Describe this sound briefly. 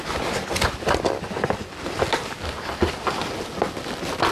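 Hard plastic parts of a Hasbro Tantive IV Corridor playset being handled and pushed together: scattered, irregular clicks and knocks of plastic against plastic as a door element is fitted to a wall section.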